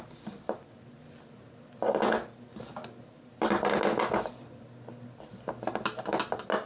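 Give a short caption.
Handling noise from a pack of 18650 lithium-ion cells and soldering tools on a tabletop: irregular sharp clicks, knocks and clatter, in clusters, over a faint steady hum.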